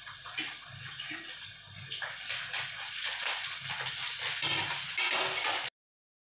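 Sliced onion and green chillies sizzling and crackling in hot oil with fried diced potato in a kadai, the spitting growing louder over the first few seconds. A few sharper crackles come about five seconds in, then the sound cuts off abruptly.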